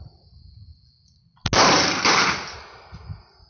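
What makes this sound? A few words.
gunshot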